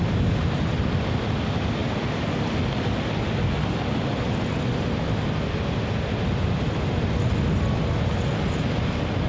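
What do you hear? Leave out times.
Steady wind rumble on the microphone, with no distinct events.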